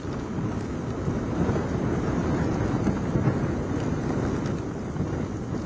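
Gusty cyclone winds buffeting the microphone with heavy rain: a steady, unbroken low-pitched rush of noise.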